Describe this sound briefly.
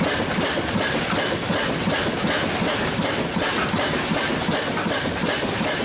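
Antique stationary engine with a large spoked flywheel running steadily and driving a 1905 Edison bipolar DC generator.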